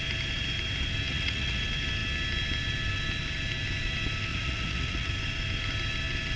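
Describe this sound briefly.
Helicopter in cruise flight, heard from inside the cabin: a steady turbine whine of several high tones over the low rumble of the rotor and engine.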